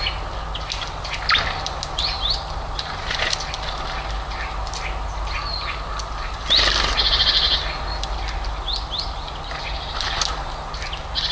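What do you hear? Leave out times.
Small songbirds chirping and calling, many short calls throughout.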